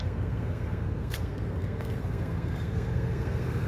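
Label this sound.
vehicle engine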